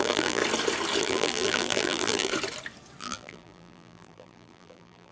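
Water pouring in a steady stream into a slow cooker lined with a plastic liner, stopping a little after two and a half seconds in, followed by a brief last trickle.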